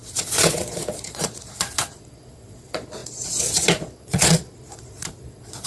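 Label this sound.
plastic wrap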